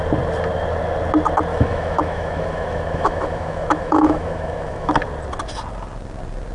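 A dozen or so sharp clicks and knocks in irregular groups, close by, over a steady low engine drone from the Everun ER1500F mini loader working in the distance.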